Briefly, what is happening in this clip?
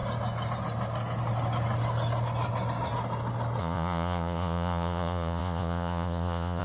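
Heavy diesel earthmoving machinery running with a steady engine hum.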